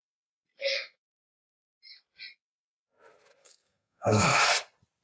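A person's loud breathy sigh near the end, after a short breath about half a second in and two faint clicks.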